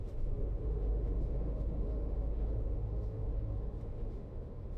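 Inside the cabin of a moving Neoplan Tourliner coach: the diesel engine and road noise make a steady low rumble.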